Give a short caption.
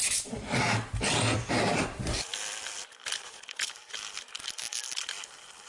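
Sandpaper rubbing on the steel head of a hatchet, hand sanding the flat sides to a shine.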